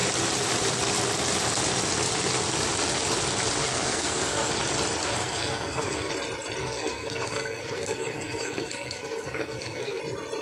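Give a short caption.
Milkfish paksiw simmering in a wok.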